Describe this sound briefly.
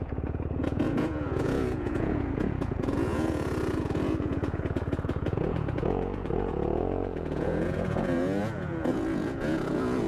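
Honda dirt bike engine riding a rocky trail, revving up and down again and again as the throttle opens and closes, with rattling and clatter over the stones.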